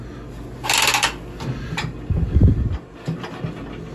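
Handling of a Milwaukee cordless copper tubing cutter as it is clamped onto a copper pipe. There is a short rasp about a second in, a louder low thump a second and a half later, then a few light clicks.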